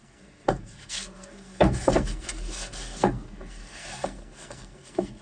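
Handling sounds on a tractor's fabric operator seat: a handful of dull knocks and rubbing as a hand presses the cushion, the loudest cluster about one and a half seconds in.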